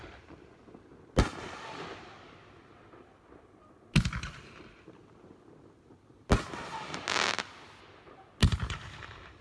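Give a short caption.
BoomWow 'Ban Idiots Not Guns' firework cake firing.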